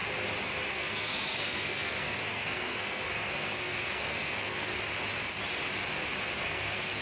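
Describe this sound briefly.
Steady outdoor forest ambience with a few short, faint bird chirps.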